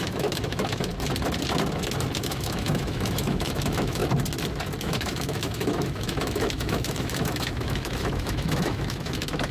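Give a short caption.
Heavy rain falling steadily, a dense patter of countless drops hitting a surface.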